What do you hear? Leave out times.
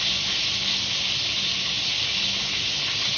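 Steady sizzling hiss of a fish frying in oil in a pan on the stovetop, with a faint low hum underneath.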